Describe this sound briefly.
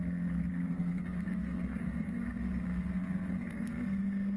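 Hobby stock race car engine running hard under racing load, heard loud from inside the cockpit.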